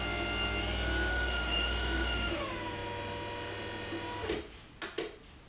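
Merlin QuietDrive roller door opener's motor driving the drive wheel through its down travel during the force test. It runs with a steady whine, drops in pitch about two seconds in as it slows, and stops about a second before the end. A few sharp clicks follow.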